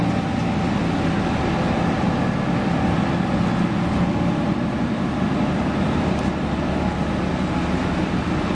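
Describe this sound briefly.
Mercedes-Benz O530 Citaro city bus heard from inside the cabin while driving: engine running steadily under road noise.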